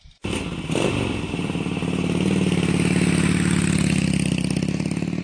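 Harley-Davidson Dyna Wide Glide's air-cooled 103 cubic inch Twin Cam V-twin running through its over-and-under exhaust. It cuts in suddenly about half a second in with a short surge about a second in, then settles to a steady, pulsing beat that grows louder in the middle.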